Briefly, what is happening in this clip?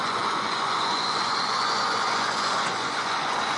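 Flatbed tow truck's engine running close by, a loud, steady noise.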